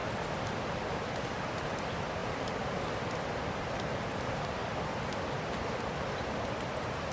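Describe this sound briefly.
Steady rushing of the Tat Ton waterfall and its river, heard through the trees.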